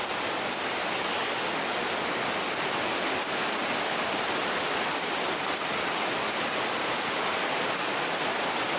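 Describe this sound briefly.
Forest ambience: a steady hiss like wind through leaves.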